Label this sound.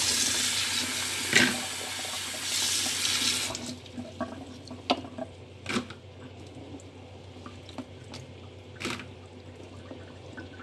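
water tap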